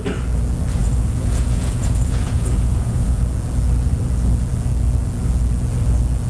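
A loud, low machine-like drone pulsing in a regular rhythm, with a few faint clicks near the start.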